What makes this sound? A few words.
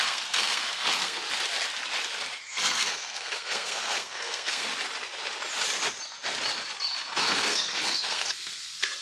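leaves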